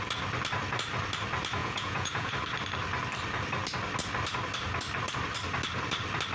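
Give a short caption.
Small power forging hammer running steadily, its ram knocking in a rapid, even rhythm as it forges a red-hot axe head. Later, hand-hammer blows on the axe head on an anvil mix in over the machine's constant running.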